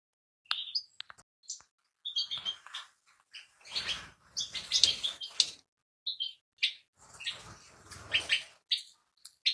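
European goldfinches giving faint, short chirps and twittering calls in scattered bursts, with some duller low noise mixed in about four seconds in and again about eight seconds in.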